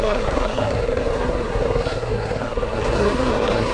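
Motorcycle engine pulling away and accelerating, heard from the bike itself with rumbling wind and road noise underneath. About three seconds in the engine note dips, then climbs again.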